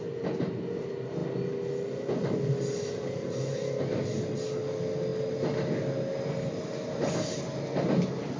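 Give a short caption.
Kintetsu 1026 series train's Hitachi GTO-VVVF traction inverter heard from inside the car: a motor tone that climbs slowly in pitch as the train gains speed.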